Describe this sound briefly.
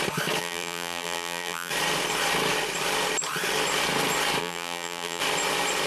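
Sewing machine running at a steady speed, stitching a seam along the edge of a folded fabric hem.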